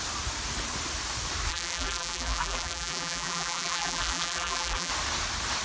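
Steady hiss of skis sliding over packed snow, with wind buffeting the microphone as an uneven low rumble underneath.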